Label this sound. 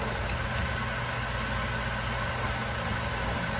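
mechanical hum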